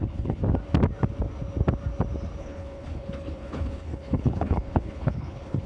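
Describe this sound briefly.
Rhaetian Railway narrow-gauge train running over the rails.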